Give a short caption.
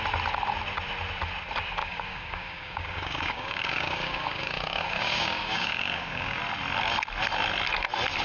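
Motocross bike engine revving up and down at race pace, its pitch rising and falling as the rider works the throttle and gears.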